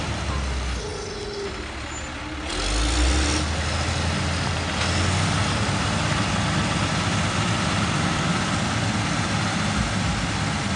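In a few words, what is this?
motor grader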